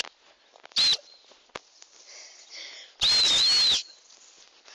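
A hand whistle blown twice to call a dog: a short, loud blast about a second in, then a longer blast a little after three seconds whose shrill pitch wavers up and down.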